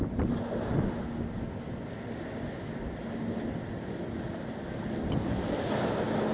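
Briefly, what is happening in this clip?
A low, steady engine drone runs under the wash of sea waves and gusts of wind on the microphone.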